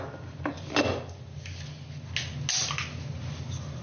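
Handling noises: several short knocks and scrapes, spaced about a second apart, over a steady low hum.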